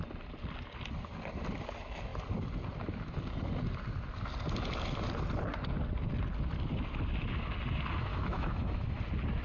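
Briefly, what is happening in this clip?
Wind buffeting the microphone of an action camera carried on a moving mountain bike, with rumbling trail and tyre noise underneath.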